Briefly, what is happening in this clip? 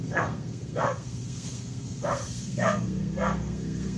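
A dog barking repeatedly: about a dozen short barks, some coming in quick runs of two or three.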